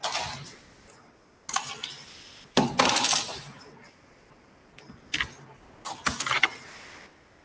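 Six short bursts of clattering, rattling clicks, the longest about two and a half seconds in.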